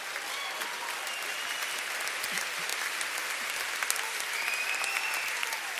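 Large audience applauding and laughing: steady, dense clapping with a few voices rising over it.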